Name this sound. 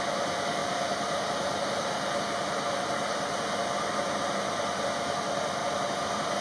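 hair dryer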